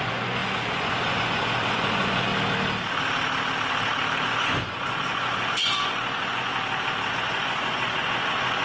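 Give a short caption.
Dodge Ram pickup's Cummins straight-six turbo-diesel engine running steadily as the truck backs out.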